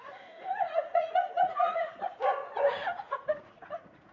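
A young woman laughing heartily in a run of quick, rhythmic bursts, which grow louder about two and a half seconds in and then die away.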